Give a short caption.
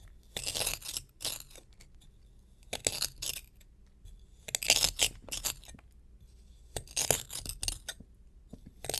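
A knife slicing through kinetic sand heaped on an upturned glass. Each cut is a crisp crunch, with the blade scraping and clinking on the glass.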